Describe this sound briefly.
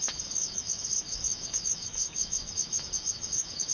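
Steady chorus of crickets trilling in a fast, even pulse, with a few faint clicks and low thuds.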